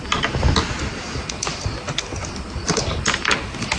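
Typing on a laptop keyboard: irregular, quiet keystroke clicks, in a short flurry about half a second in and a denser one about three seconds in.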